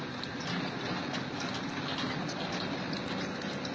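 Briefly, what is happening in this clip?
Heavy excavator machinery running: a steady engine drone under a constant clatter of sharp clicks and cracks, as an excavator-mounted rotary drum cutter grinds rock.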